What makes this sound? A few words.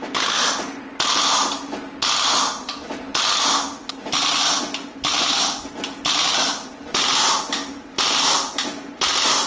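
percussive hits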